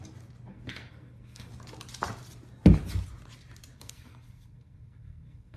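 A puppy's paws and claws clicking and scuffing on a wooden floor in irregular short taps, with a duller thump about three seconds in, over a low steady room hum.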